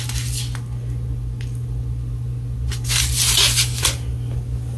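Plastic-and-foil tea pouch crinkling as it is handled, with a short burst at the start and a longer burst about three seconds in, ending in a light tap as it is set down, over a steady low hum.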